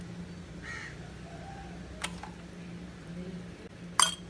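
A crow caws twice in the first second or so over a low steady hum, and a metal spoon clinks sharply against a glass jar of tea leaves near the end.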